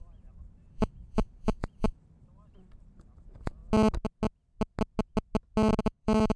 Valdidentro SO, Italia - mobile phone or not?